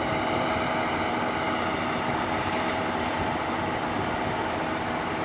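Heavy drilling rig running: a steady, unbroken mechanical drone with a constant hum.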